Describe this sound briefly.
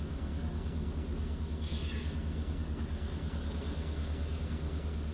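EMD 567 diesel prime mover of a CF7 locomotive running steadily under load as it pulls the train up a grade, heard close up from the locomotive's sand filler hatch.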